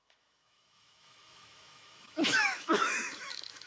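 People laughing: near silence at first, then a faint hiss that grows, and about halfway through, sudden loud bursts of laughter with squealing, falling-pitched cries.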